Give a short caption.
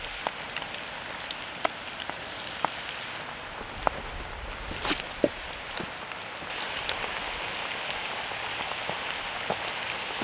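Squid rings deep-frying in a pot of oil at about 177 °C: a steady sizzle with frequent sharp pops and crackles.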